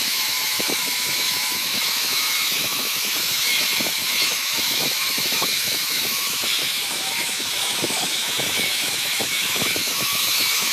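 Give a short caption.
Wood lathe running with a turning tool cutting into the spinning wood: a steady, high, hissing scrape with a faint whine that wavers in pitch, over many small crackles.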